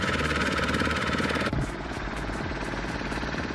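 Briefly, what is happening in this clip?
Single-cylinder diesel engine of a Kubota two-wheel walking tractor running with a fast, even knock.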